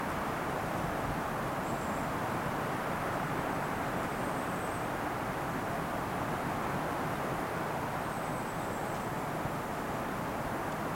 Caminho Lagoinha, Portugal - Lagoa Funda
This lagoon is located within the volcanic caldera of the Sierra de Santa Bárbara at about 900 meters altitude. It is surrounded by a varied endemic vegetation of Macaronesia. A windy day.
Recorded with Zoom Hn4 Pro.